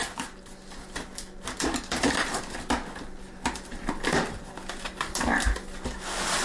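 A knife cutting through packing tape on a cardboard box, with scattered sharp clicks and scrapes of the blade and cardboard. A hissy rasp of tape or cardboard comes near the end.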